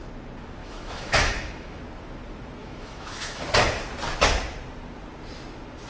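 Sharp cracks and thuds from a karate kata: the cotton gi snapping with fast strikes and bare feet hitting the foam mats. One comes about half a second in, then a quick run of three in the middle.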